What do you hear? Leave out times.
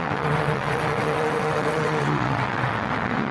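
Motorcycle engine running at road speed under heavy wind and road noise.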